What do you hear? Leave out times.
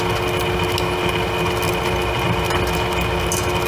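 Monarch engine lathe running under load as a carbide tool takes a dry turning pass on a 1018 steel sleeve: a steady machine hum with several constant whine tones and scattered faint ticks.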